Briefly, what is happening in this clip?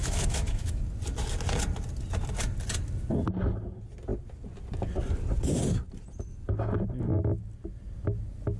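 A stiff nylon brush scraping and knocking around the wiring and sheet-metal control panel of an air-conditioner condenser, with irregular clicks and scrapes over a low rumble.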